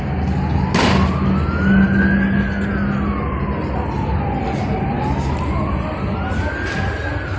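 An emergency-vehicle siren wailing, its pitch rising and falling slowly twice, with a single sharp knock about half a second in.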